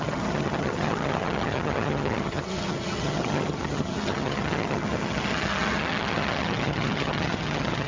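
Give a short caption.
DJI Phantom 2 quadcopter's propellers buzzing steadily, heard from the GoPro on board, with wind rushing over the microphone. The hum drifts up and down in pitch as the motors change speed.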